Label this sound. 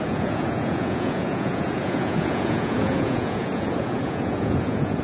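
sea waves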